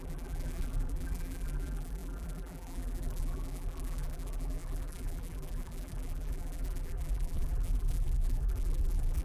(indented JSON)
{
  "title": "Snowflakes and people walking dogs in railways bridge",
  "date": "2010-01-11 12:31:00",
  "description": "Sparkling snowflakes. Like spinners and pins. You can hear the bells from Vyšehrad, waterfowl and dogs. People walking dogs are rushing. Bridges are full of stories. Last days in Prague are very white and magic.",
  "latitude": "50.07",
  "longitude": "14.41",
  "altitude": "191",
  "timezone": "Europe/Prague"
}